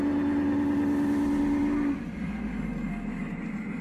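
Sound-equipped G-scale model steam locomotive sounding its whistle from its onboard speaker: one long steady chord that cuts off about two seconds in, leaving the lower rumble of the train running.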